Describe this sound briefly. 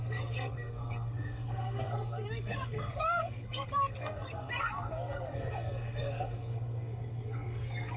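Sydney Metro train running through a tunnel, heard from inside the front of the carriage: a steady low hum with running noise, with faint passenger chatter over it.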